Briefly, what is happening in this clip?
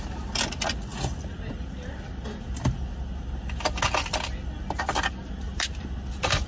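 Car engine idling as a low steady hum heard inside the cabin, with rustling and a run of sharp clicks and rattles as a plastic water bottle and drive-thru items are handled.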